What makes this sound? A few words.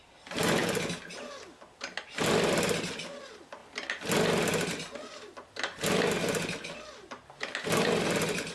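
leaf blower engine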